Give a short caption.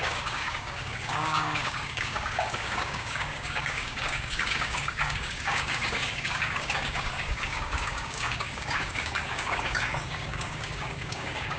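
A pig eating fresh-cut grass: continuous wet chewing, crunching and smacking with many small clicks.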